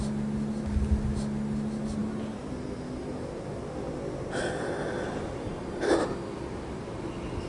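A man breathing heavily with snorting, sniffling breaths, slumped in distress, over a low steady hum that fades about two and a half seconds in. Two short, louder breaths or sniffs come about four and a half and six seconds in.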